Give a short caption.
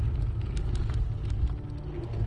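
Wind buffeting the microphone over the crunching and crackling of mountain-bike tyres rolling on a gravel and dirt track.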